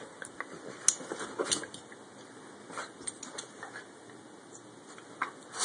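Two small white terriers play-fighting, mouthing and snapping at each other, with scattered sharp jaw snaps and clicks and light scuffling. The loudest snaps come about half a second in, near one and a half seconds in and near the end.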